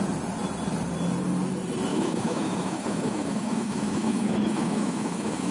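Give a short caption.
Compressed air rushing into a motorcycle tyre through an inflator hose with a pressure gauge, as a steady loud hiss.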